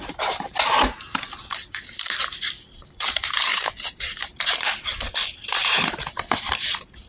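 Paper wrapper of a trading-card booster pack being torn open and crinkled, a string of irregular crackling, rustling bursts that ease off near the end.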